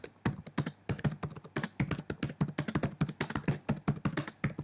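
Typing on a computer keyboard: a quick, uneven run of key clicks, with a couple of brief pauses.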